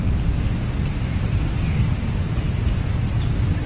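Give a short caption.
Insects buzzing steadily in a high, unbroken chorus over a low rumble.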